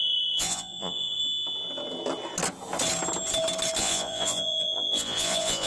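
Gottlieb Delta Queen electromechanical pinball machine in play: relays, switches and coils clacking, with sharp clacks about half a second in and two and a half seconds in and a rapid clatter through the second half, over steady high ringing tones.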